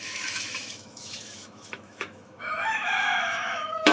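A rooster crowing, one long call in the second half, after a brief rustle near the start as hands work the potting soil.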